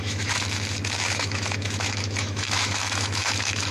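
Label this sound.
plastic bag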